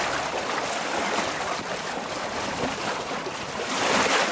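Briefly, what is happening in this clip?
Water rushing and splashing along the hull of an Astus 20.2S trimaran under sail, with wind buffeting the microphone.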